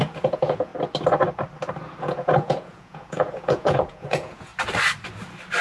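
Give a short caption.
Handling and rummaging noises: irregular knocks, clicks and rubbing against wooden cabinetry as a power cord and plug are handled and a hand reaches into a compartment.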